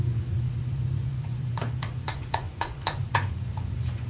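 Tarot cards being shuffled by hand: a run of short sharp clicks, about three or four a second, starting one and a half seconds in. A steady low hum runs underneath.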